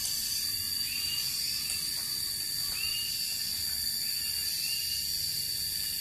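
Outdoor insect drone: a steady high-pitched whine, with short chirps repeating every second or two and a couple of faint clicks.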